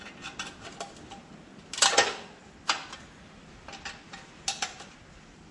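Scattered small clicks and knocks from a toolbox cover being fitted onto a Motobécane moped's frame. A short clatter about two seconds in is the loudest.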